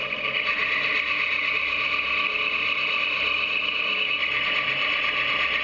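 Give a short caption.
Milling machine running an end mill through a polymer 80% AR-15 lower, cutting out the trigger pocket: a steady spindle whine with cutting noise.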